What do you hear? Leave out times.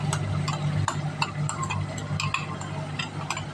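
A metal ladle stirring chicken masala frying in an aluminium pot.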